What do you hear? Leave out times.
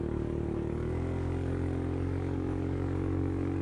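Racing mini bike engine running hard, heard from on board the bike.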